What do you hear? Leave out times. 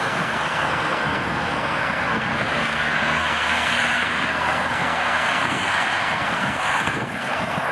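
Steady city background noise: distant traffic running, with a faint low engine drone underneath.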